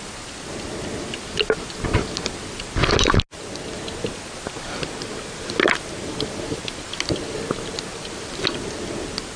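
Muffled underwater sound: scattered sharp clicks and crackles, with louder knocks about one and a half, three and five and a half seconds in.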